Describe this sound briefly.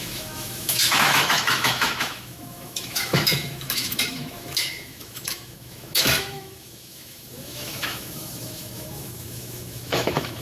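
Metal pen gate and its latch clanking and rattling as they are handled.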